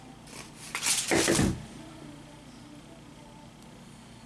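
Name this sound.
tool handling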